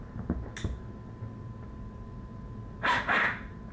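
A man exhaling cigar smoke: two short breathy puffs close together about three seconds in.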